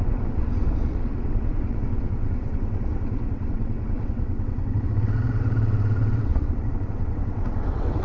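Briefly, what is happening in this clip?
Motorcycle riding at a steady speed: a constant engine and road rumble.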